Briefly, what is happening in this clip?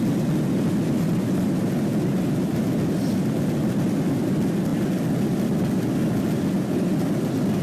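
Airliner cabin noise as the plane rolls along the ground: a loud, steady rumble of engines and airframe.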